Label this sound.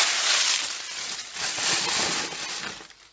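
paper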